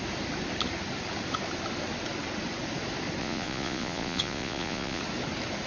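Chicken curry simmering in a wide pan over a wood fire: a steady bubbling hiss, with a few short sharp clicks.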